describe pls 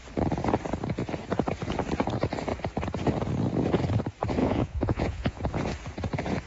Sound effects > Human sounds and actions
Walking in the snow - two persons - 2026-01 Bilthoven HZA
Sound of two people walking through a thick layer of snow. iPhone 6 stereo recording.
footsteps, snow, walking, shoes, boots, walk